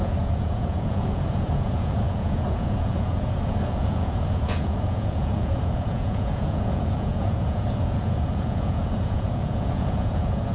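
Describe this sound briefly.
Steady rumble of an SNG (Sprinter New Generation) electric train running on the line, heard from inside the driver's cab.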